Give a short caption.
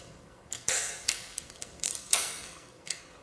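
Hand-tool work on an engine: a socket ratchet clicking in short runs and sheet-metal parts clinking and knocking as a heat shield is fitted and bolted down.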